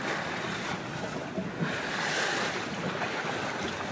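Water rushing and splashing along the hull of a MacGregor Venture 22 sailboat under sail, heeled over in a 10–15 knot breeze, with wind buffeting the microphone. A wave surges louder about two and a half seconds in.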